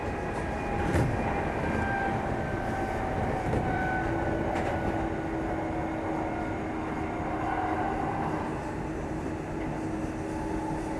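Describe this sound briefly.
Kintetsu 2610 series electric multiple unit running at speed, heard from inside motor car Mo 2668: a steady drone of wheels on rail with several steady whining tones from the running gear.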